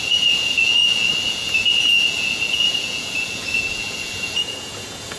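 Insect trilling: one steady high-pitched note, wavering slightly, that stops about four seconds in.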